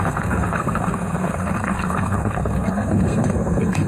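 Pot of soup bubbling at a boil on the stove, with a sharp clink about four seconds in as a glass pot lid is set down on the pot.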